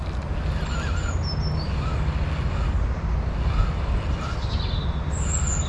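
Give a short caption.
Small songbirds chirping and calling in short high notes, over a steady low outdoor rumble.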